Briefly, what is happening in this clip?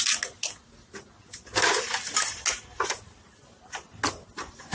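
Plastic rear housing of a CRT computer monitor being worked loose and lifted off the chassis: scattered sharp plastic clicks and knocks.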